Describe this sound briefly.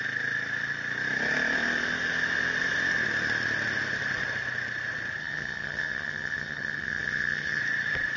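Motorcycle engine running heard from a helmet-mounted camera, its revs rising and falling as the bike picks its way over rocky ground, with a steady high whine throughout.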